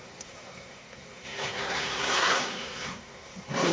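Wooden cutting board scraping as it is slid across the kitchen countertop, in two stretches of rubbing: one from about one and a half seconds in, lasting over a second, and another starting near the end.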